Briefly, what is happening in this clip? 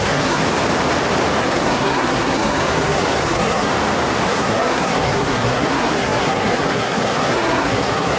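Sea surf washing and breaking over the granite boulders of a rocky shore, waves striking at many points along the rocks and blending into one steady, unbroken wash with only slight swells in level.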